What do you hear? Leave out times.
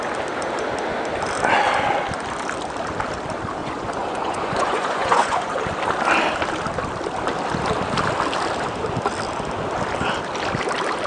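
Small waves washing at the shoreline: a steady wash with a few brief louder splashes.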